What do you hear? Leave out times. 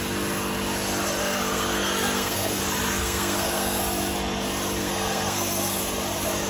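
AVA P80 electric pressure washer running with a steady hum while its snow foam lance hisses, spraying thick foam.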